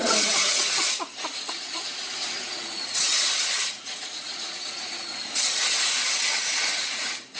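Handheld angle grinder working on a steel Baja Warrior minibike frame: a thin whine that slowly sags in pitch, broken by three stretches of loud, harsh grinding, each about one to two seconds long, as the disc bites the metal. The grinder is said to be on its last leg.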